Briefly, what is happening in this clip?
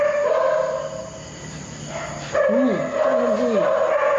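A dog howling.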